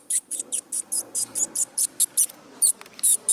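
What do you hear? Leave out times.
A person whistling and making quick runs of mouth clicks to call a puppy.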